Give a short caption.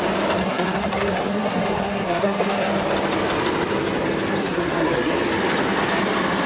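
Concrete mixer truck's diesel engine and drivetrain, a steady drone heard from inside the cab while driving.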